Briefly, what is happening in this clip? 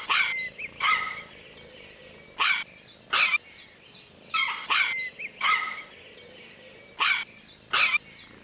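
A dog barking in short bursts.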